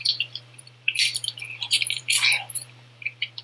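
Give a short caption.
Close-miked ASMR mukbang eating sounds: wet, sticky smacking, chewing and squelching of a seafood boil in cheesy Alfredo sauce, in irregular clusters of clicks, over a faint steady hum.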